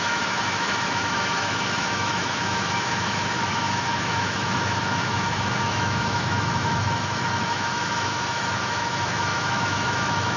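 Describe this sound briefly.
Diesel-electric locomotives of a loaded coal train running steadily under power, heard from a vehicle pacing the train: a low engine drone with a steady high whine over it.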